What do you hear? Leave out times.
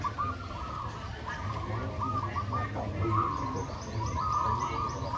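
Many caged zebra doves (perkutut) cooing at once, their rolling phrases overlapping continuously.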